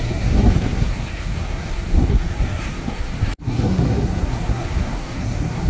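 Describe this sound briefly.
Mahindra 605 DI 4WD tractor's diesel engine running steadily as it works the boat on the beach.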